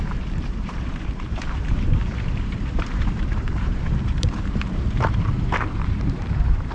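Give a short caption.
Outdoor ambience with a steady low rumble and scattered light clicks.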